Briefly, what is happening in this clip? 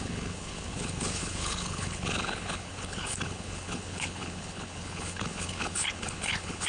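A cat purring steadily while being stroked under the chin and on the head.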